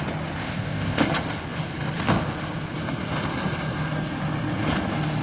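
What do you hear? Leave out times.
Boat engines running as boats pass through an inlet.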